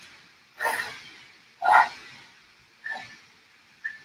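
A woman's short, forceful exhalations, about one a second, in time with her reps of a dumbbell clean and press.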